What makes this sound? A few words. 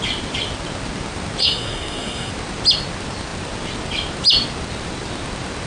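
finch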